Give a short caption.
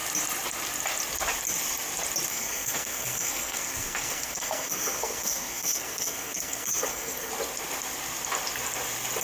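Sliced onions and green peppers sizzling in oil in a stainless steel pan, a steady frying hiss.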